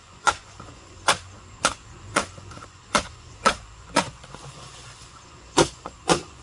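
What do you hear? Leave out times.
Machete blade chopping a bamboo pole.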